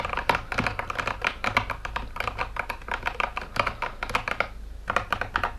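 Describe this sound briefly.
Machenike KT68 hot-swappable mechanical keyboard with Kailh Box Red switches being typed on quickly: a dense run of key clacks.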